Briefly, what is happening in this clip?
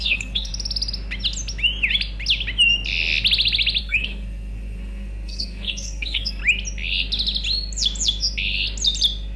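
Mozambique serin (yellow-fronted canary) × canary hybrid singing.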